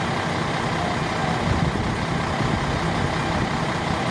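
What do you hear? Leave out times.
Diesel railcar running under way, heard from an open window: a steady engine hum over wheel-on-rail rumble and wind noise.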